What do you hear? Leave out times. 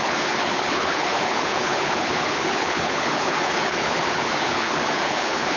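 Steady rain hissing, an even rushing noise that does not change.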